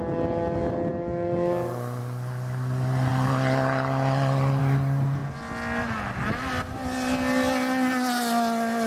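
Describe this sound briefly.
Rally car engines running at high revs as several small rally cars pass in turn, a Peugeot 106 among them.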